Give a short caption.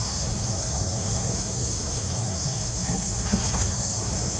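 Steady high-pitched buzzing of an outdoor insect chorus.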